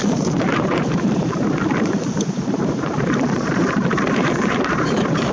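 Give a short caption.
Wind buffeting the microphone: a loud, steady rumble of wind noise.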